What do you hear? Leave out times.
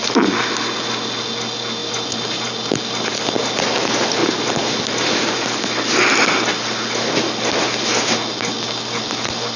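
A kitten pouncing and scrabbling on a quilted bedcover: scattered light taps and thumps.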